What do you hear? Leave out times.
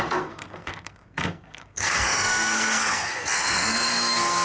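Cordless Dyson stick vacuums running over carpet. The first runs steadily on low power with a high motor whine.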